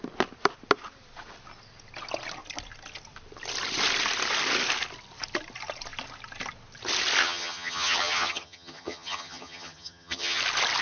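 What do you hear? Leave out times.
Water splashing and sloshing in a plastic basin as a king crab is scrubbed by hand, with small knocks of the shell and several louder gushes of water.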